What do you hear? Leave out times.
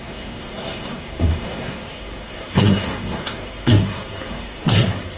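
Small hand ink roller knocking against a collotype plate on a glass sheet as the plate is inked in short strokes.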